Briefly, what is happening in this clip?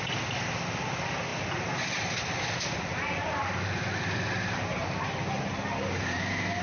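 Traffic running through a flooded street: a low engine rumble under a steady wash of noise, with indistinct voices coming and going.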